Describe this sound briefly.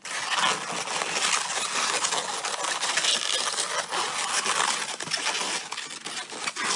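Inflated 260Q latex twisting balloons rubbing and squeaking against each other and against the hands as they are twisted, wrapped and threaded together.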